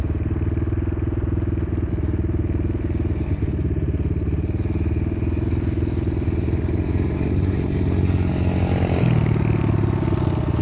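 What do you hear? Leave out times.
Small engines running throughout, one steady and close.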